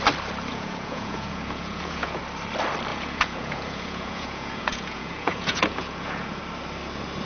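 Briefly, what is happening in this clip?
A boat's motor running steadily with a low hum, with a handful of short sharp knocks.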